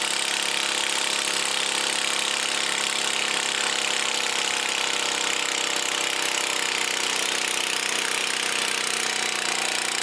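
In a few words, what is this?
tractor engine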